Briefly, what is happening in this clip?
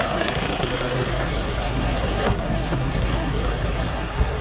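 Iveco 430 PS tractor unit's diesel engine idling steadily.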